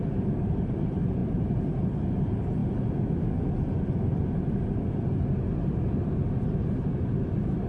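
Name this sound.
airliner cabin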